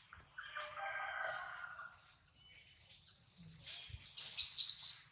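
Baby macaque crying: a wavering, pitched cry in the first couple of seconds, then shriller high squeals, loudest just before the end.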